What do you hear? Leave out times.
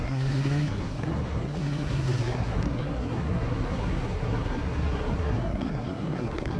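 Yuneec multirotor drone's electric motors and propellers humming steadily in a few close pitches.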